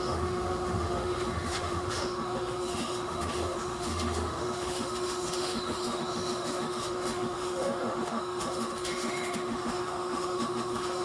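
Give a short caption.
A steady machine hum at a constant pitch runs throughout, with faint crinkling and rustling of aluminium foil as a fish is wrapped in it.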